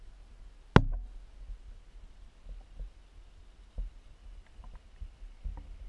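Muffled underwater sound picked up by a submerged camera: a low rumble with one sharp knock about half a second in and a few fainter clicks later, cutting off abruptly near the end.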